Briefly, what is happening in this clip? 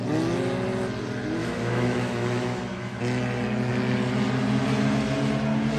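Several stock car engines racing on a dirt oval, their pitches rising and falling as they rev and lift around the track.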